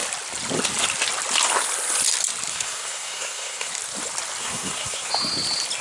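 Small trout stream running, a steady rush of water, with a few brief rustles.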